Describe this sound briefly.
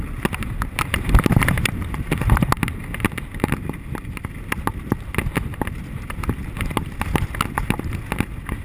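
Mountain bike riding fast down a dirt track: tyres rumbling over the dirt and wind buffeting the microphone, with frequent sharp clicks and rattles from the bike over bumps.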